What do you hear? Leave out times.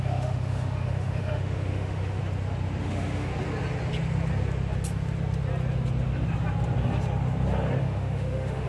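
A car engine idling, a steady low drone that swells a little.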